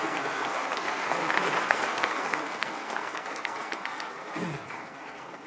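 Large seated audience applauding, a dense patter of many hands clapping that swells a little and then tapers off toward the end.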